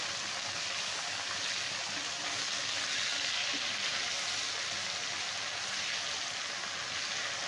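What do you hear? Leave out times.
Turmeric-coated fish pieces frying in hot oil in a pan: a steady sizzle dotted with small pops and clicks.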